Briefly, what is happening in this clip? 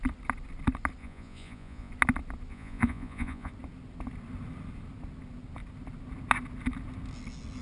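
Small waves slapping and knocking against the hull of a small skiff, a run of irregular sharp knocks and clicks over a low rumble.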